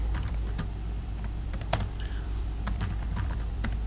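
Computer keyboard keys clicking in slow, irregular keystrokes as a word is typed, one click louder about halfway through. A steady low hum runs underneath.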